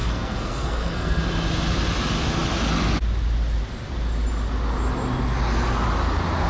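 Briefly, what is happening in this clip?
Road traffic in a heavy jam: a steady mass of car, lorry and bus engines running with a deep low rumble.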